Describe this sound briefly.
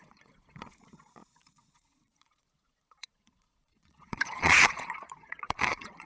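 Scuba diver breathing underwater through a regulator.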